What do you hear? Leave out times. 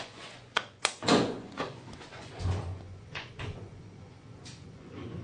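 Manual doors and collapsible metal gate of an old goods lift being worked by hand.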